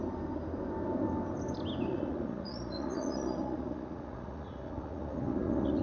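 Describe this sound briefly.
Outdoor garden ambience.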